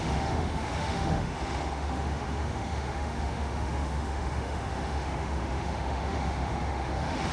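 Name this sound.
dump truck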